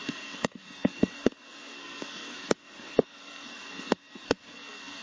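About eight short, sharp clicks or taps at uneven intervals, over a steady hiss with a faint, thin high whine; the hiss drops out after each click and slowly swells back.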